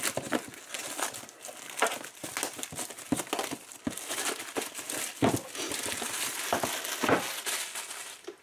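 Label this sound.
shrink wrap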